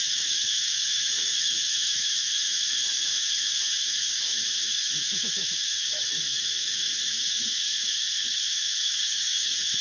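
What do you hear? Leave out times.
Steady, loud chorus of insects droning in several high pitch bands without a break, with a few faint low sliding calls now and then in the background.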